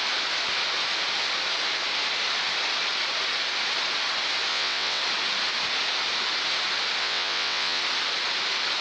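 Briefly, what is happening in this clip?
Heavy downpour: rain falling in a steady, dense hiss.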